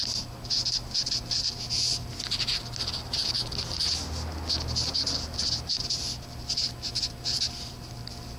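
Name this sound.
pen writing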